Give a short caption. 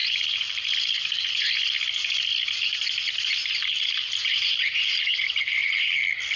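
Swiftlet lure call: a dense, unbroken chatter of high twittering chirps, the sound played from swiftlet houses to draw swiftlets in to roost and nest.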